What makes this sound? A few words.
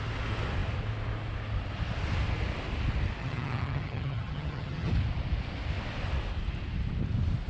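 ocean waves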